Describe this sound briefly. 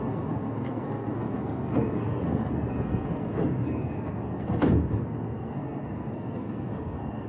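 E233 series electric train running, heard from inside the passenger car: a steady rumble of wheels on rail with a few sharp knocks.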